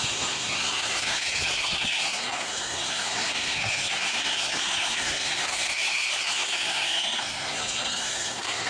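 Radio-controlled buggies' motors and gears whining high-pitched, swelling three times for a second or two as they are throttled around a dirt track.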